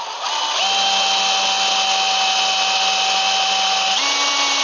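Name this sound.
drill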